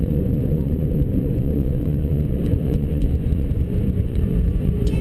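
Steady low rumble and hiss of a jet airliner's cabin and engines as it rolls along the runway after landing. A voice starts near the end.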